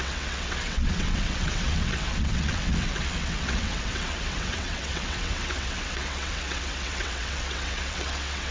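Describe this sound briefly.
Steady rain falling.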